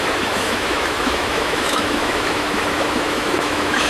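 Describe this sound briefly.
Steady rushing of a shallow stream over stones, with a few sharp clicks scattered through.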